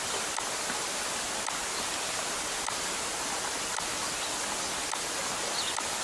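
Seven short, sharp clicks, spaced roughly a second apart but not quite evenly, over a faint steady hiss.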